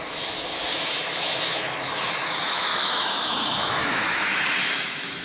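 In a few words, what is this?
model jet turbine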